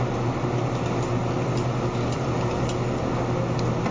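Steady low hum of room ventilation, with a few faint clicks and a short scrape about three and a half seconds in as a knife works into a beef loin on a wooden butcher block.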